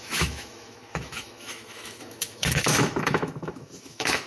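Steel Ford Model T transmission bands being handled and set down on a hard shop surface: scattered metallic clicks and clatter, a dense rattle about three seconds in, and one sharp knock near the end.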